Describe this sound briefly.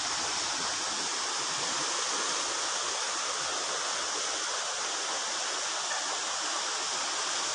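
Steady rushing of fast-flowing floodwater.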